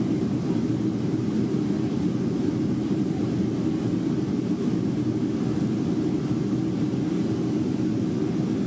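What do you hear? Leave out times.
Steady cabin noise inside a Boeing 757-200 airliner in flight: the jet engines' drone and rushing airflow, heaviest in the low range.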